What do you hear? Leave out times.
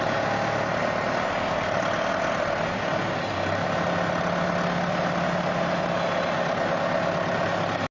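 Forklift engine running steadily.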